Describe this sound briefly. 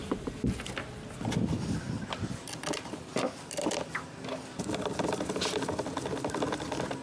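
Hand screwdriver turning screws into a plastic fan base and steel mounting plate: a run of rapid small clicks and scrapes as the screws turn, with scattered knocks as the plastic parts are handled and set down.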